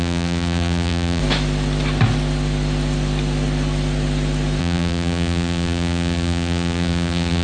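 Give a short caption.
Computer keyboard keys clicking in scattered, irregular clusters over a steady low electrical hum.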